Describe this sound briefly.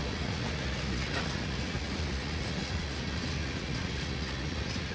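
Covered hopper cars of a freight train rolling past: a steady low rumble of steel wheels on the rails.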